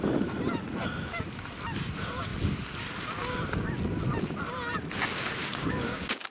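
Canada geese honking repeatedly as a flock flies in over the decoys, with a single sharp shotgun bang right at the end.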